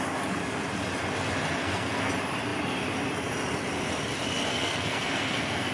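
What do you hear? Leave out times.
Loaded container flat wagons of a long freight train rolling steadily past at close range: continuous wheel-on-rail rumble and clatter.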